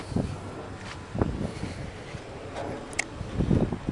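Wind buffeting a handheld camera's microphone, with scattered low thumps and rustles of handling and footsteps, and one short sharp click a little after three seconds in.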